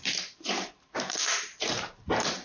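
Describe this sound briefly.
Crunchy slime being poked, squeezed and stretched by hand.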